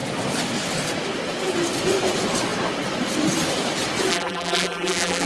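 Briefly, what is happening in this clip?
Loaded container flat wagons of a freight train rolling past close by, the wheels clattering steadily over the rails, with a wavering squeal from the wheels coming and going.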